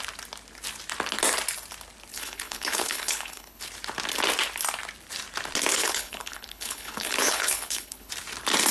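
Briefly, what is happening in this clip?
Bead-filled clear slime being stretched, squeezed and kneaded by hand, giving loud, irregular bunches of crunchy crackling and popping.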